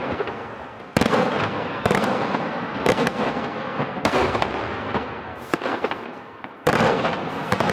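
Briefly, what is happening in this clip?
Daytime fireworks display: aerial shells bursting in sharp bangs.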